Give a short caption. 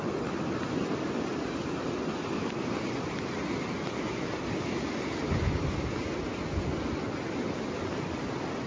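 Fast floodwater rushing through a street.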